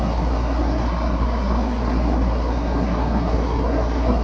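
A steady low hum with an even hiss, unchanging throughout, with no other sounds.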